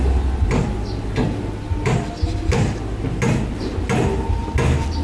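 Steady, evenly spaced ticking, about three ticks every two seconds, over a low steady hum.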